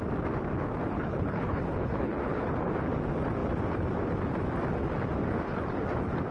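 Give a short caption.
Steady wind rush buffeting the microphone over the road noise of a vehicle driving at highway speed.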